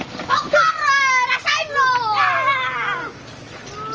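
Several children shouting and cheering together, long wordless calls that mostly fall in pitch, lasting about three seconds.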